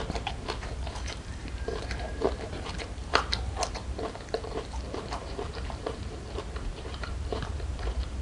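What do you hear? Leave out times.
Close-miked eating sounds: wet chewing and crunching of raw leafy greens and jumbo shrimp, with many short, sharp crunchy bites.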